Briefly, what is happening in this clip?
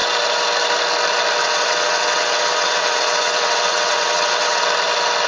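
A bench belt sander runs while a wooden knife handle is pressed against the belt.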